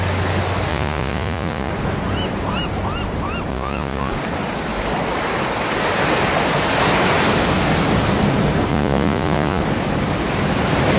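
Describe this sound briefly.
Steady outdoor rushing noise that swells.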